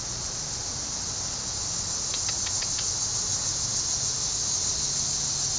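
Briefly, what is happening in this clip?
Steady outdoor background.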